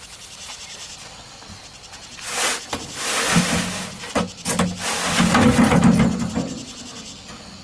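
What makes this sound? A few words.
insect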